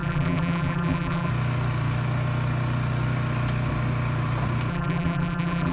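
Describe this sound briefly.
Polaris Sportsman 570 ATV's single-cylinder engine running steadily at low trail speed.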